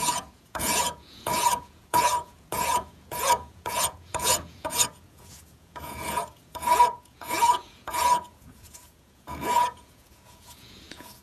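Rasp strokes over the end of the hickory handle where it comes through the hammer head's eye, about fourteen scrapes at roughly two a second, each with a slight ring. The strokes pause briefly twice and stop about nine and a half seconds in.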